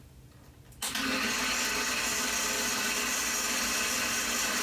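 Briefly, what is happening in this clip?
Film projector running.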